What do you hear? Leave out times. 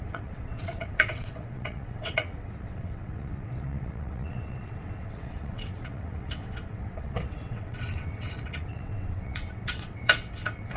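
Hand tools clicking and clinking against a metal engine part.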